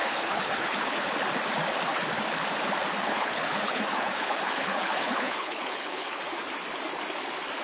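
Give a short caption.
Small river running.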